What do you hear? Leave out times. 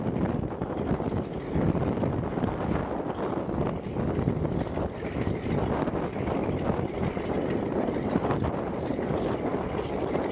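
Antonov An-2's nine-cylinder radial engine idling steadily, its propeller turning, with the aircraft standing still.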